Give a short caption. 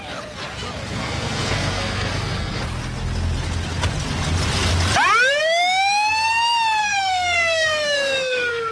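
Ambulance siren wailing.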